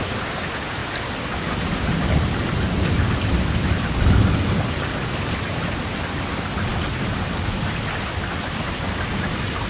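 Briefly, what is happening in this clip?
Steady rain falling, with thunder rolling in.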